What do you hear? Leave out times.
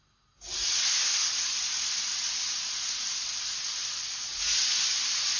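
Quartered cherry tomatoes hitting very hot oil in a nonstick frying pan.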